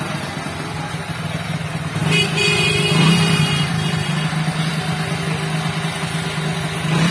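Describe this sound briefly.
Hero motorcycle's single-cylinder engine idling steadily.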